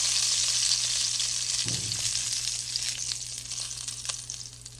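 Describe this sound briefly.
Hot oil sizzling in a skillet as seared Italian sausages are lifted out with tongs.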